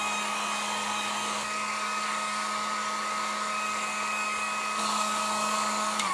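Electric heat gun running steadily, a fan whine over a blowing hiss, as it shrinks heat-shrink tubing over the antenna's feedpoint and coax connector. Near the end it is switched off and the whine drops in pitch as the fan winds down.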